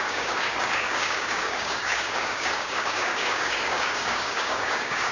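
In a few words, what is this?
audience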